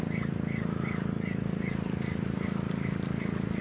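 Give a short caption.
Ryobi Maturity 3000 spinning reel cranked steadily to retrieve a lure.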